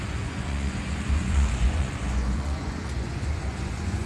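Slow, dense street traffic passing close by: a steady low engine rumble from a box truck, cars and motorcycles, loudest about one and a half seconds in.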